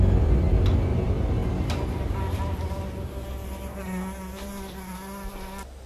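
A deep rumble fades out, and from about two-thirds of the way in a fly buzzes with a wavering hum. A few faint clicks are heard.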